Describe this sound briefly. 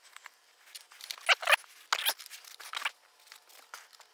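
A cloth rubbing and wiping the plastic frames of in-wall and in-ceiling speakers, with light plastic clicks and knocks as the speakers are handled.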